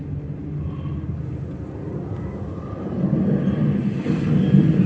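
Low rumble from a movie's soundtrack, swelling louder about three seconds in.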